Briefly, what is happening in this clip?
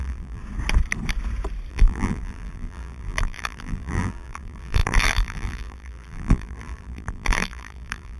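Ice axe picks and crampon points striking and kicking into waterfall ice, a string of irregular sharp thuds.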